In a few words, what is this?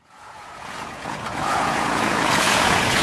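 motorcycle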